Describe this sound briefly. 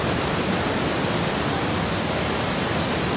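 A swollen, muddy river in flood after heavy rain, rushing and churning in a steady, even torrent.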